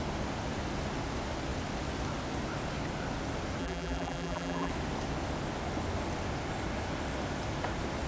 Vyžuonos, Lithuania, black woodpecker
the clearings...lonely black woodpecker